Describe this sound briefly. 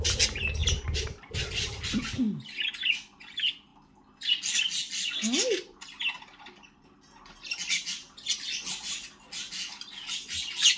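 Pet budgerigars chattering and squawking in repeated bursts of high-pitched sound, with short gaps between.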